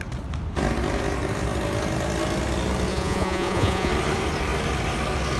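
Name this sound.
vehicle engine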